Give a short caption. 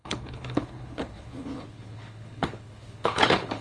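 Paper shopping bag rustling and crinkling in bursts as things are lifted out of it, with a few light knocks of objects set down on a wooden tabletop.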